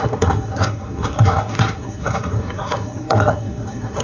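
Hands handling a small cardstock box with a ribbon bow on a table: faint light taps and paper rustles, with a sharper knock about three seconds in.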